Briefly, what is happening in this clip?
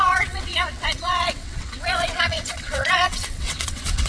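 Ridden horse's hoofbeats on a sand arena.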